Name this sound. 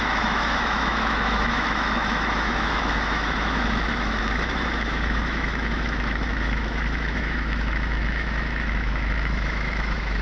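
engine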